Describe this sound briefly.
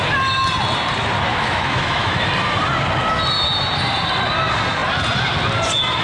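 Din of a big hall full of indoor volleyball games: volleyballs thumping as they are struck and bounce on the courts, over a steady mix of players' and spectators' voices, with brief high-pitched tones now and then.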